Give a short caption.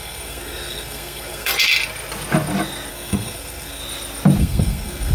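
Metal varnish tins and their lids being handled on a concrete floor: a few separate sharp clinks and taps.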